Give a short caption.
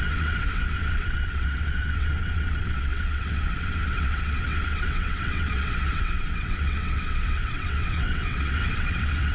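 Triumph motorcycle engine running as the bike rides along.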